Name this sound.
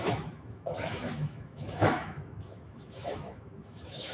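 uniform swishing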